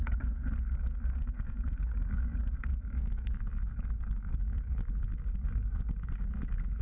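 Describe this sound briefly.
Steady wind noise over the microphone and the rattle of a mountain bike riding over a dirt trail, picked up by a camera mounted on the handlebars.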